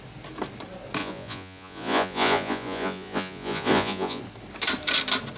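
Small clicks, taps and scraping from a TV circuit board being handled while a ceramic capacitor is desoldered with a soldering iron. The sharpest knock comes about 4 s in.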